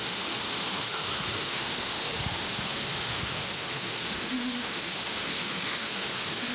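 Heavy rain falling steadily, an even hiss throughout.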